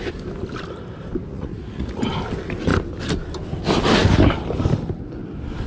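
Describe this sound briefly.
Kayak hull scraping and sliding over the muddy bank as the paddler shifts his weight forward to push off, with knocks and rustling.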